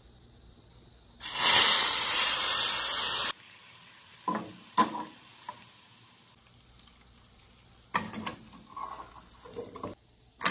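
Sugar and water boiling into caramel in an aluminium flan mold on a gas burner: a loud hissing sizzle for about two seconds that cuts off suddenly, then scattered bubbling. Short scrapes and knocks come later, as the pan is swirled by its handle on the stove grate.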